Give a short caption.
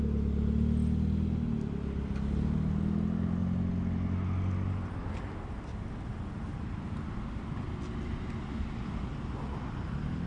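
Road traffic passing close by.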